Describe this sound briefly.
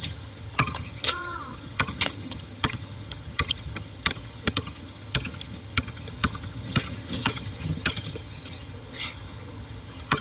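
Basketball bouncing on pavement and banging off the backboard and rim of a portable hoop.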